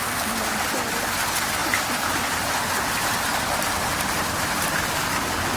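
Small fountain jets spouting and splashing back into a shallow pool: a steady, even rush of falling water.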